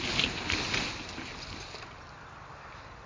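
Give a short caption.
Tall grass rustling and brushing against the low-mounted camera while the pilot moves about under the downed hang glider's wing.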